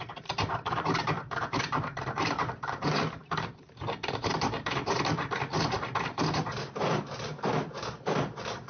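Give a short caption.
A chisel cutting into a lemon wood billet turning on a homemade foot-powered lathe.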